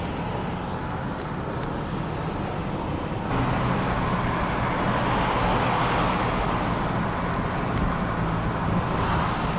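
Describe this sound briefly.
Outdoor field recording of road traffic.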